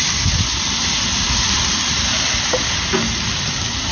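Beer poured from a can onto chicken on the hot firebox grill of an offset smoker, sizzling and hissing steadily as it hits the meat and fire. The sizzle eases off a little near the end.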